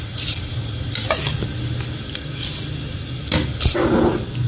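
Soaked rice being tipped from a bowl into a pot of boiling water, with a few light knocks and scrapes of the bowl against the pot.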